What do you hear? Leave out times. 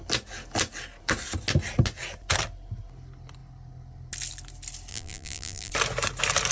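Knife chopping a potato on a plastic cutting board.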